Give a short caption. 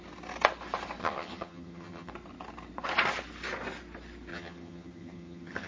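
Scissors cutting through paper in short, irregular snips, with the paper rustling as it is handled.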